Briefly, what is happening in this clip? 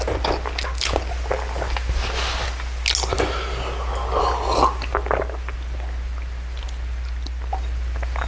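Close-miked eating sounds: wet chewing of spicy instant noodles.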